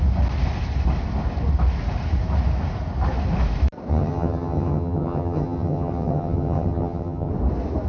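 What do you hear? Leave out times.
Chaman Mixed passenger train running along the track, heard from an open carriage: a steady, loud low rumble with the rush of air.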